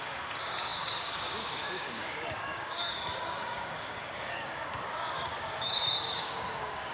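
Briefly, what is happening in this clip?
Indoor volleyball being played in a large, echoing hall: ball contacts over steady chatter and calls from players and spectators.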